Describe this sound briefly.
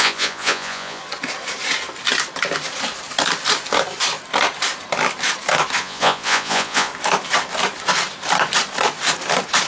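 Scissors cutting through cardboard.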